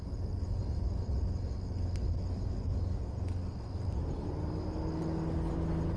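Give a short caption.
Insects singing in a steady, even high trill over a low hum.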